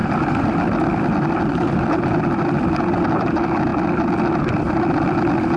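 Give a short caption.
Steady rushing ride noise picked up by a camera on a mountain bike rolling along a dirt trail: wind over the microphone and tyre and frame rumble, with a few faint ticks.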